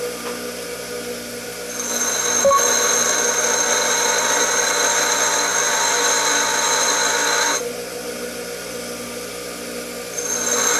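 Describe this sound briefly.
Bench grinder running steadily while a high-speed-steel lathe tool bit is ground on the corner of the wheel to form the rake face.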